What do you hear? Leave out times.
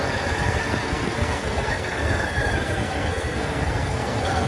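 Engine of the vehicle being driven, running steadily with road and wind noise.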